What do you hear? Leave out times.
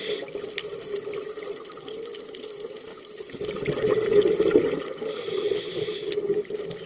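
Scuba diver breathing through a regulator underwater: a short hiss on each inhale.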